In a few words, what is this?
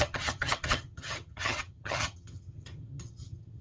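paper rubbing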